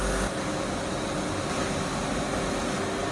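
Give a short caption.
Pasta production-line machinery, conveyor dryers with their motors and fans, running with a loud steady noise and an even hum.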